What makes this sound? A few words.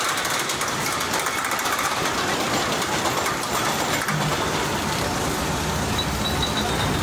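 roller coaster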